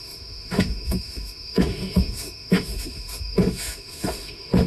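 Cracker dough being kneaded by hand on a floured countertop: about five soft thuds, roughly one a second, as the dough is pressed and turned against the counter.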